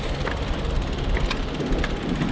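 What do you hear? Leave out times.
Steady low rumble of wind and movement on the camera's microphone as it is carried across the asphalt court, with a few faint light clicks.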